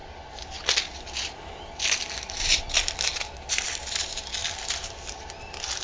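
Small plastic zip bags of diamond painting drills crinkling as they are handled, in irregular bursts, loudest about two to four seconds in.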